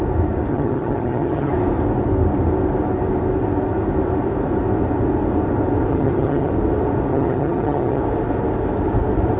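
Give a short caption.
A car driving along a road: steady tyre and road noise with a low hum.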